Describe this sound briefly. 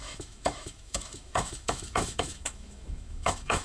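A knife chopping fresh parsley on a cutting board.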